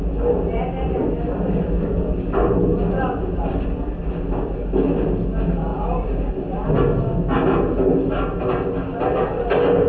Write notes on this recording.
contact microphones placed on metallic constructions of 32 meters high observation tower. passangers' feets and wind.